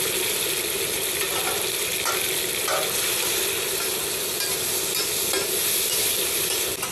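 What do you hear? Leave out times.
Oil sizzling on a large flat iron tawa as mutton liver fries, with a metal spatula repeatedly scraping and clacking against the hot plate.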